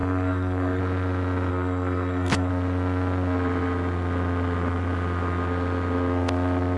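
Steady hum with many evenly spaced overtones on the onboard audio of an electric FPV model plane in flight. It is broken by a sharp click about two seconds in and a fainter click near the end.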